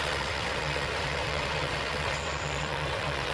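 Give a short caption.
Yufuin no Mori diesel express train pulling slowly alongside, its diesel engines running with a steady low hum and wheels running on the rails, growing louder as the cars come past.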